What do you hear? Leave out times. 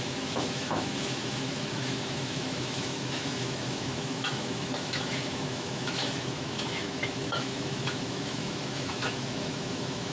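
Diced pork belly and dried tofu sizzling in oil in a wok while a spatula stirs and scrapes them. Irregular sharp clicks of the spatula against the wok sit over the sizzle, with a steady low hum beneath.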